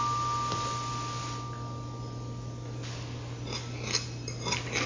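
A single high ringing tone that slowly fades away over about three seconds, over a low steady hum. From about three seconds in, a metal fork clinks and scrapes on a ceramic plate.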